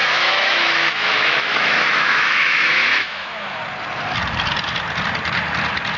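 Pulling tractor's engine running flat out under load as it drags the weight-transfer sled, cutting off abruptly a little under three and a half seconds in. After that a low, rough, rapidly pulsing engine rumble takes over.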